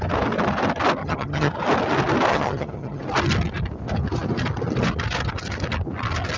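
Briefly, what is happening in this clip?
Wind buffeting the microphone in uneven gusts on the open deck of a Wightlink catamaran under way, over the steady low drone of its engines and rushing water.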